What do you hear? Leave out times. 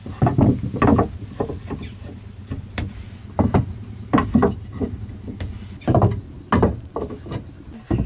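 Repeated blows of a tool on wood.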